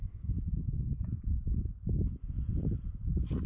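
Irregular low thumps and buffeting on the microphone, with a brief rustling brush near the end as a hand comes up to the camera.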